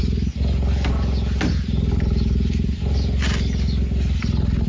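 A cheetah purring: a steady low rumble of fast, even pulses that breaks briefly about every second to second and a half as it switches between breathing in and out.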